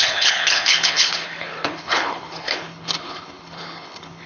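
A quick run of sharp clicks in the first second and a half, then a few spaced taps, from a thin strip and a pencil being handled at a workbench.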